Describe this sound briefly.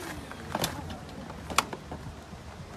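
A hydraulic rescue tool (jaws of life) working on a crashed car's door, with sharp metal snaps.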